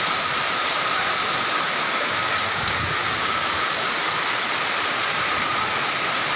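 Heavy rain and muddy floodwater rushing over a road make a steady, even noise, with a faint steady whine running through it. The flooding is what the speaker takes for a cloudburst.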